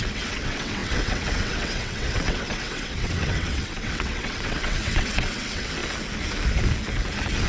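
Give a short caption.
Wind rumbling over the camera microphone and knobby mountain bike tyres rolling over a dirt trail during a fast descent, with occasional clicks and clatter from the bike over bumps.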